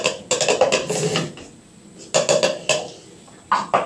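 Plastic hand citrus juicer rattling and scraping in two bursts of quick strokes as it is handled and a lemon half is twisted on the reamer.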